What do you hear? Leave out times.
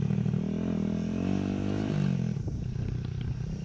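Small motorcycle engine running.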